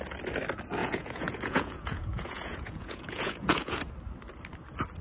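Plastic crinkling and rustling close to the microphone, in irregular crackles and scuffs, as plastic is handled.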